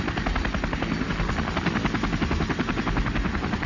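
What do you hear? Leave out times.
Helicopter rotor blades chopping in a rapid, steady beat.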